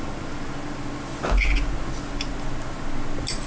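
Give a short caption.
Handling noise of fingers and a small hex screwdriver working on a tiny Nebula Pro FPV camera: a few scattered small clicks.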